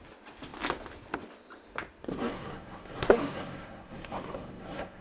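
Steady hiss under scattered soft rustles and light knocks, with one louder knock a little over three seconds in: the handling and footsteps of people moving through a debris-strewn room.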